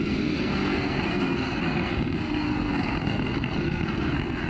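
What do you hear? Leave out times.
A race car's engine running hard, heard from the cockpit.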